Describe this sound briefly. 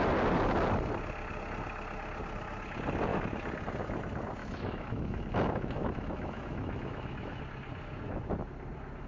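Kubota L2501 compact tractor's three-cylinder diesel engine idling steadily.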